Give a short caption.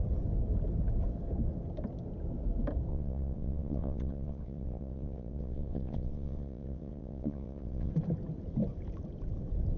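Water lapping against a small wooden rowing boat as fishermen haul a monofilament fishing net aboard by hand.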